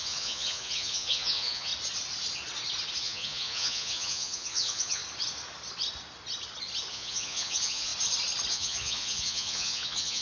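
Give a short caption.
Many small birds chirping and twittering continuously in a busy, overlapping chorus.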